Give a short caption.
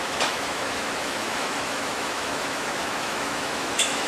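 Steady even hiss.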